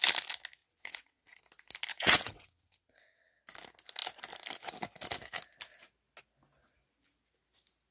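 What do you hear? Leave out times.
Foil wrapper of a football trading-card pack being torn open and crinkled.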